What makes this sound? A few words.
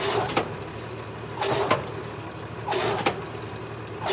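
bale wrapper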